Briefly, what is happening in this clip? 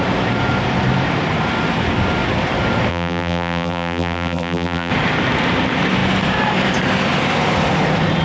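Construction machinery running steadily, with a low engine hum, and a faint repeating motion-alarm beep sounding over it.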